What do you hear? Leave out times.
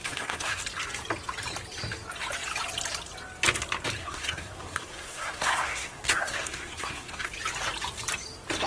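Hands washing raw duck pieces in a steel basin of water.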